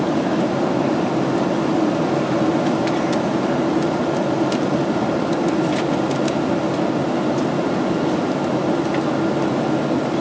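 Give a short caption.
Steady cruise cabin noise inside a Boeing 767-300: the even rush of air over the fuselage blended with the hum of its Rolls-Royce RB211 engines, heard from a window seat over the wing.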